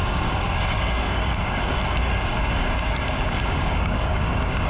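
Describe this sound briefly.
Motorcycle on the move.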